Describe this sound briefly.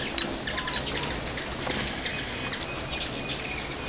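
Hummingbirds at feeders making short, high chirps, coming in scattered clusters.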